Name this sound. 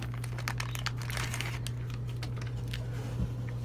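plastic bag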